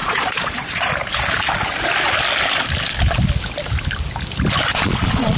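Paddy water trickling and dribbling through a woven bamboo scoop basket as it is lifted and worked, with small scattered clicks and rustles.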